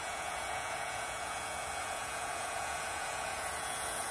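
Electric heat gun set to 1350 degrees running with a steady hiss of blown air and a faint hum. It is heating a sun-faded plastic kayak hull to darken and rejuvenate the plastic.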